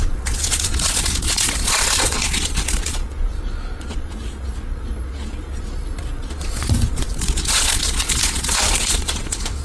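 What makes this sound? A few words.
card pack wrapper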